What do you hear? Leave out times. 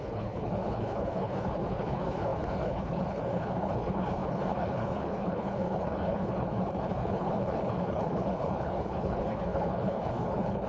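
Tram running steadily along its track, heard from inside the car: a continuous loud wheel-and-rail rumble.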